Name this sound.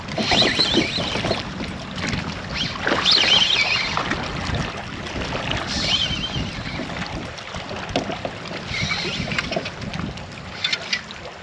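water lapping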